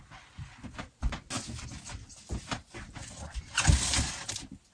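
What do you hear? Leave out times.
Large cardboard parcel boxes being carried, handled and set down: rustling and scraping of cardboard with irregular knocks and thumps.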